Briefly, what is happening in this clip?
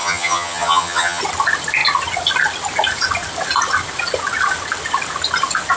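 Water dripping in many small, irregular plinks.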